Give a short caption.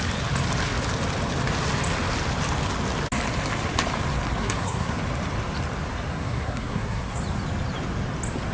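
Outdoor ambience: a steady low rumble and hiss, with a few short, high chirps now and then.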